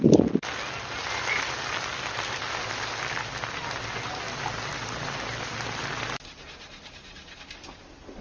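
Steady rain falling on wet ground, an even hiss that cuts off suddenly about six seconds in, leaving quiet room sound. A brief loud call at the very start.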